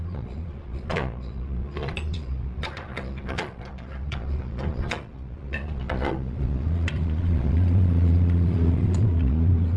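Metal clicks and clinks of a socket, extension and angle gauge being fitted and set on a cylinder head bolt. From about five and a half seconds in, a loud low rumble builds and holds steady.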